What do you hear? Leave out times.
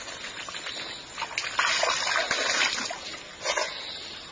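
Shallow stream water sloshing and trickling with leaves and plants rustling as hands work at the water's edge.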